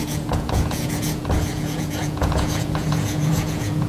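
Marker pen scratching across a whiteboard in short, faint strokes as a line of words is written, over a steady low hum.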